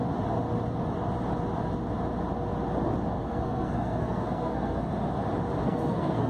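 Inside a moving electric commuter train: the steady rumble and rush of the car running along the track, with a faint steady hum.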